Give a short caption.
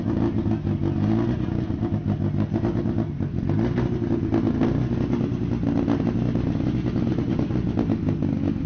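Tuned first-generation Fiat Bravo's engine running through its exhaust, revved up and down over and over.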